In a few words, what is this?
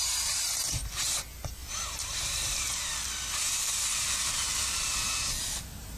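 power drill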